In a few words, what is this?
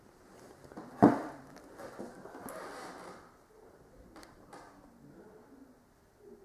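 thump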